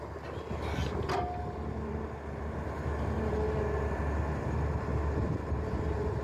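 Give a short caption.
SANY SY210C-9 crawler excavator's diesel engine running steadily under working load, its tone shifting as the hydraulics drive the boom and bucket.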